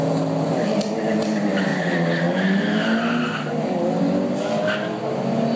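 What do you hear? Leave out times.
Drag-racing car engines revving, their pitch rising and falling repeatedly.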